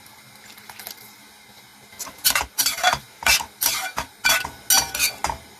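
A spatula stirring curry in a stainless steel pan, knocking and scraping against the metal about ten times in quick succession, starting about two seconds in. Near the end, the gravy starts bubbling at the boil.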